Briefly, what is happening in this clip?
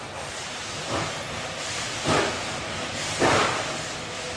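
Reading T-1 4-8-4 steam locomotive No. 2102 working under load.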